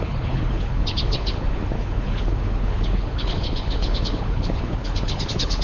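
Small songbirds chirping in quick runs of short, high chirps, three runs of several notes each, over a low steady outdoor rumble.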